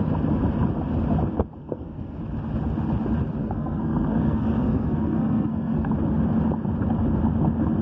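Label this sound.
car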